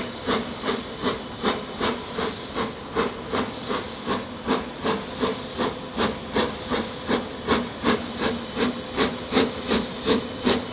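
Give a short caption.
BR Standard Class 4MT steam locomotive No 75078 working hard as it approaches.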